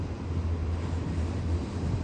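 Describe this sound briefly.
Autorack freight cars rolling past at trackside: a steady, unbroken low rumble of steel wheels on rail.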